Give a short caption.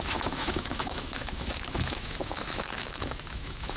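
Paper gift bag crinkling and rustling as two ferrets wrestle inside it, with irregular sharp crackles and scratches as they scrabble at the paper.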